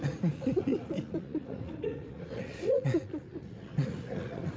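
Audience laughing and chuckling, several voices at once, with one louder laugh about three seconds in.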